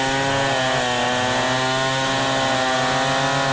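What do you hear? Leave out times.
Large two-stroke chainsaw with a long bar ripping lengthwise through a log in freehand milling, running at full throttle with its pitch wavering as the load changes.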